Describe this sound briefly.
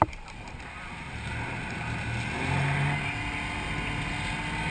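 Motorboat engine running.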